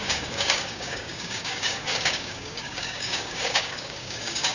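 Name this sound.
clicking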